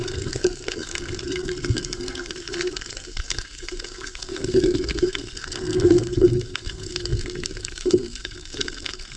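Underwater sound from a camera held beneath the surface over a coral reef: muffled water movement that swells louder in the middle, over a constant crackle of faint clicks.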